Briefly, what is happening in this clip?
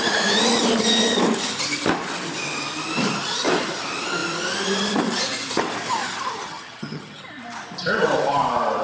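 Indistinct voices of people talking in a large echoing hall, mixed with the whine of electric R/C monster trucks running on a concrete floor.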